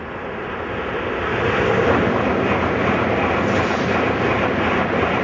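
N700 series Shinkansen passing through a station at speed: a rushing noise that builds over the first two seconds as the train nears, then holds loud and steady as the cars stream past.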